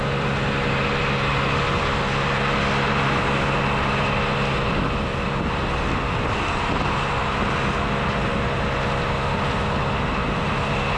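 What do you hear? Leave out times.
Wind buffeting the microphone of a camera on a moving bicycle, over steady city traffic.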